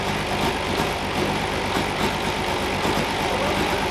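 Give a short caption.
Turbocharged modified pulling-tractor engine running on a dyno.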